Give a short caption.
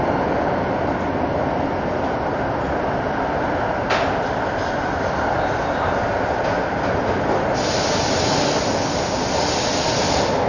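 Santiago Metro Line 6 AS-14 train running at speed through a tunnel, heard from inside the car as a steady loud rumble.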